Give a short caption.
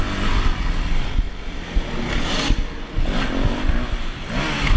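Yamaha YZ250F four-stroke single-cylinder motocross engine revving up and down again and again as the bike is ridden hard, the throttle opening and closing through corners and straights. Sharp knocks and rattles from the bike come through here and there.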